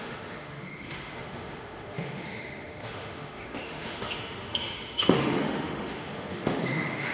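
Badminton rackets striking a shuttlecock in a doubles rally, sharp smacks in a reverberant hall about once a second from about four and a half seconds in, mixed with short squeaks of shoes on the court floor. Before that, fainter hits from play on other courts.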